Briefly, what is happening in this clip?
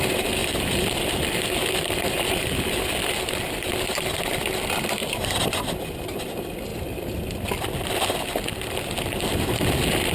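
Montague Paratrooper Pro mountain bike rolling along a gravel trail: steady tyre noise over the stones with a low rumble and scattered clicks and rattles from the bike.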